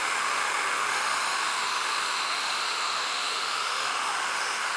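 Festool Domino joiner running steadily as it plunges a mortise into a walnut leg blank: a high motor whine over rushing air, the pitch sagging under the cut and recovering a little past halfway.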